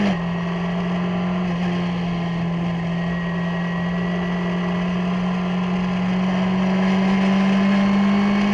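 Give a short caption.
Skip Barber formula race car's 2.0-litre SOHC four-cylinder engine at full throttle, heard onboard. It climbs slowly in pitch and drops sharply at each upshift.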